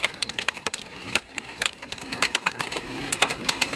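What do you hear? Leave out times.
Hail and rain pelting a vehicle's windshield and body, heard from inside the cab: a dense patter shot through with many sharp knocks of hailstones striking.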